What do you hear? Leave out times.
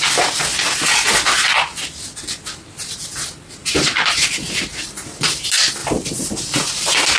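A sheet of paper being folded and creased by hand: irregular rustles and sharp swiping scrapes, with short pauses between them.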